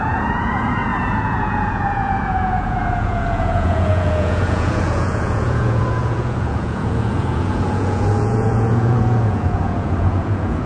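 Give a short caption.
A fire engine's Federal Signal Q mechanical siren spins up briefly.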